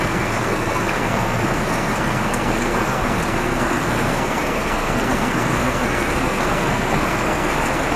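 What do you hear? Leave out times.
Steady rain falling on the depot's sheet-metal roof, an even hiss that doesn't let up.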